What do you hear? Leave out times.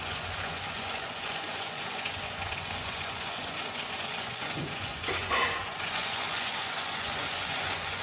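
Soya chunks and vegetables sizzling in a nonstick pan while being stirred with a spatula.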